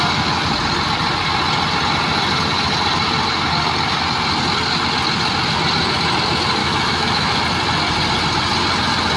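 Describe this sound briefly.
Diesel engines of a Cat crawler excavator and a crawler bulldozer running steadily while they work the mud.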